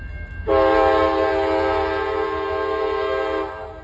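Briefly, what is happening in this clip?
CSX freight locomotive's multi-chime air horn sounding the grade-crossing signal: two long blasts, a short one and a final long one, each a chord of several steady notes, while approaching the crossing. A low, steady rumble from the train runs underneath.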